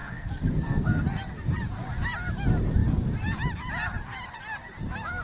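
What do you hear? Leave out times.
A large flock of snow geese calling overhead: a dense, continuous chorus of many overlapping high honks.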